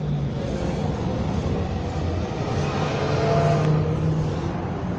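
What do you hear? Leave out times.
Cable-car gondola running along its cable.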